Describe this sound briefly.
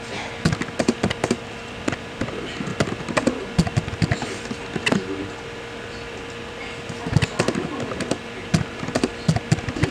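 Computer keyboard typing: quick runs of keystrokes.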